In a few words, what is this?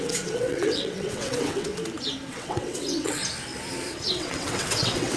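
birds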